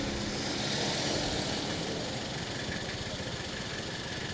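Steady road-traffic noise from a queue of cars and motorcycles idling in a traffic jam at a traffic light, with faint engine hum underneath.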